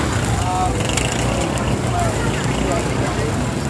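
Oysters frying in bubbling oil on a large flat griddle, a steady sizzle over a low, even rumble.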